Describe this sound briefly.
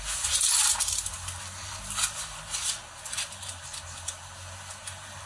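Paper pages of a handmade scrapbook notebook being turned and handled.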